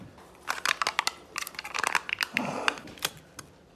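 A plastic tub of Betty Crocker vanilla frosting being opened, the lid pulled off and the foil seal peeled away: a run of crinkles and sharp clicks that stops shortly before the end.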